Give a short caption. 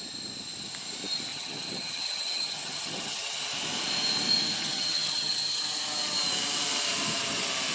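Heavy X8 coaxial multirotor's eight electric motors and propellers lifting off and climbing into a hover: a steady high motor whine over a rushing propeller wash.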